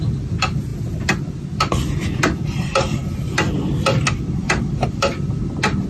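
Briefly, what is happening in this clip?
Kienzle pendulum wall clock ticking steadily, a faint, even run of sharp ticks.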